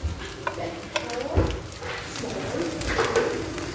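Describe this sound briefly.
Metal spatula stirring and tossing noodles in a wok, with scattered scrapes and knocks of metal on the pan over a light frying sizzle.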